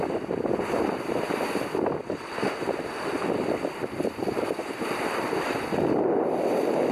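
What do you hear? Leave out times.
Water rushing and splashing along a sailing yacht's hull as she sails at about 5 knots, mixed with wind buffeting the microphone.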